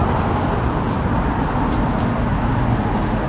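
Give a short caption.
Road traffic.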